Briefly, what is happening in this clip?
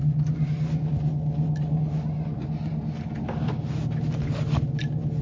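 A 1981 Oldsmobile Cutlass Brougham's engine running at a steady speed, an even low drone, with a few light clicks over it.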